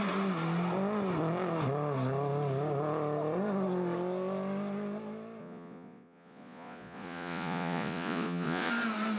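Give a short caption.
Renault Clio Williams Group A rally cars' 2.0-litre 16-valve four-cylinder engines at full throttle on a stage, in three passes one after another. In each, the engine note rises and falls repeatedly as the driver revs up and changes gear.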